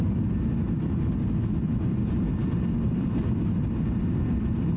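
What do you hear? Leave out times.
Boeing 737-800's CFM56-7B jet engines at takeoff thrust, heard inside the cabin: a steady, loud, deep rush with faint high whining tones over it, through the takeoff roll and liftoff.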